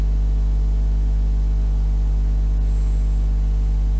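Steady low electrical hum with a stack of evenly spaced overtones: mains hum on the recording, with no speech.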